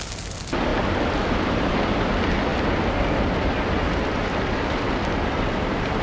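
Burning brush crackling for about a second, then a sudden cut to a louder, steady rushing noise of a wildfire burning up a brush-covered hillside, with wind in it.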